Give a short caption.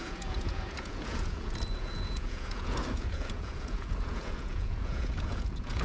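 Wind buffeting the camera microphone with a steady low rumble as an electric mountain bike is ridden fast downhill on a dry dirt trail. Tyres run over loose dirt, and frequent sharp clicks and knocks come from the bike rattling over bumps.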